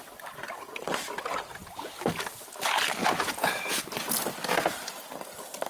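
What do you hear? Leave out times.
Irregular knocks and clatter of a plastic box being handled in an inflatable boat, with water splashing and sloshing as a freshly caught zander is put into its water-filled keep box.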